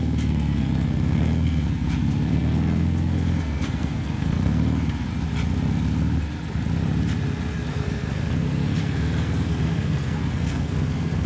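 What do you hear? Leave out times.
Off-road engines of a quad ATV and a side-by-side running under load through deep mud.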